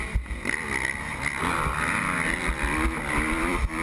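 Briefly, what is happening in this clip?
Motocross bike engine revving up and down again and again as the rider accelerates and shifts around the track, heard from a helmet-mounted camera with heavy wind rumble.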